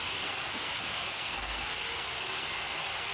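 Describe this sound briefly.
Heavy tropical downpour: a steady hiss of rain pouring onto a street, roofs and trees.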